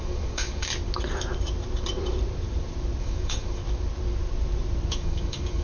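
Lishi 2-in-1 pick working the pin stack of a brass padlock: a few small, sharp metallic clicks, the two loudest about half a second and three and a half seconds in, with fainter ticks near the end, as pins are lifted and set.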